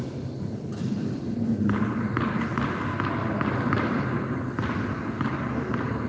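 A tennis ball bounced repeatedly on a hard court by a player before serving: a string of short, sharp bounces, two or three a second, starting about two seconds in and stopping about two seconds later.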